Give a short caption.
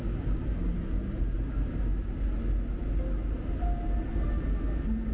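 Airliner passenger cabin noise: a steady, loud low rumble of jet engines and rushing airflow, heard from inside the cabin.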